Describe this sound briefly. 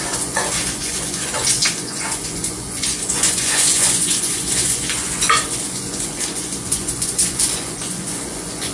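Breaded pork cutlet pieces sizzling as they fry in a frying pan, with metal chopsticks clicking and scraping against the pan as the pieces are turned, over a steady low hum.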